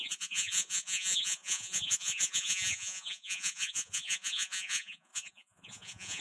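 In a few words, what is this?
budgerigar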